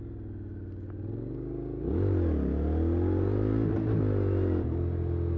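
Honda NC750X's parallel-twin engine through its stock exhaust, heard from the rider's seat while riding. It runs steadily at first; about two seconds in the throttle opens, the engine gets louder and its pitch rises. Near five seconds it eases off to a steadier, lower drone.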